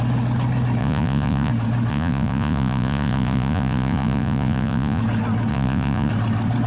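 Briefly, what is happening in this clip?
LSX-powered 1965 Chevrolet Impala SS V8 idling with a steady, low exhaust note.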